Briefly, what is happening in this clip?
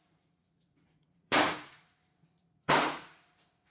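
Gunshots, about fourteen, each with a short echo.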